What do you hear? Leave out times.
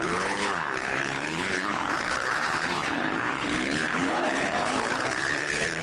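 Enduro dirt bike engines, more than one, revving hard, their pitch repeatedly rising and falling as the bikes are ridden through the bends.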